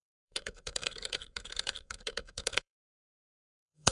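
Computer keyboard typing, a quick run of keystrokes of about eight a second lasting just over two seconds, then silence.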